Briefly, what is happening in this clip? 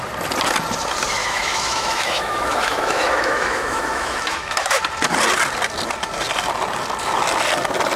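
Skateboard wheels rolling over street pavement.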